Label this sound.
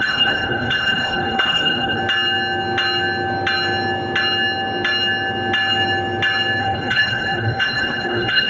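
train bell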